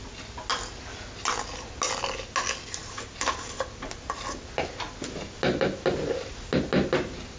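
A metal spoon scraping and tapping against a small dish and a plastic blender cup as thick Nutella spread is spooned in: a run of irregular clicks and short scrapes, busiest near the end.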